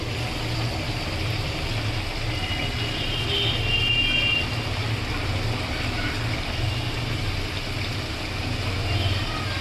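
A wok of fish curry simmering on the stove: a steady low rumble and hiss.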